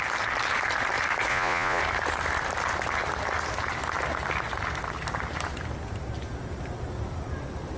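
Audience applauding, a dense round of clapping that thins out and dies away about five and a half seconds in, leaving a steady low background rumble.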